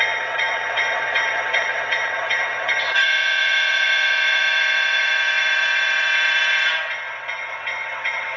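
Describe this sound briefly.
Sound decoder of an HO scale FM H16-44 model diesel locomotive playing its Fairbanks-Morse opposed-piston diesel running steadily. The multi-chime air horn sounds the grade-crossing signal: two long blasts, one short.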